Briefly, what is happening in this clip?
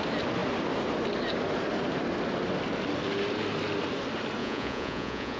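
Road traffic passing on a wet road.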